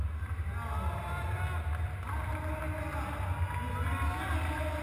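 People's voices, too indistinct to make out, over a steady low rumble. The voices come in about half a second in and carry on to the end.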